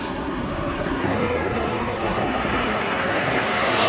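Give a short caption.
Barbaric overhead gantry robot running along its rails, its drives giving a steady mechanical whir with thin high whines.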